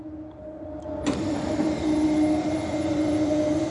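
Electric motor of a Norwood portable sawmill's add-on power drive running with a steady whine. About a second in there is a click and it grows louder and fuller, then holds steady.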